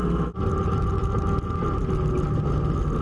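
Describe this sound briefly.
Four-stroke ATV engine running under way, heard from the riding quad: a steady low rumble whose pitch rises and falls as the throttle is worked.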